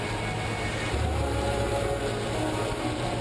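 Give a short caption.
Motorcycle engine running steadily at road speed, with wind and road noise rushing past.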